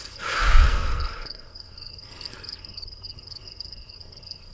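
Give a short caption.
Crickets chirping in a steady, fast-pulsing high trill.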